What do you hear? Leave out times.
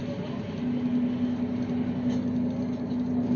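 Diesel passenger railcar running steadily at speed, a constant droning engine tone heard from inside the cabin.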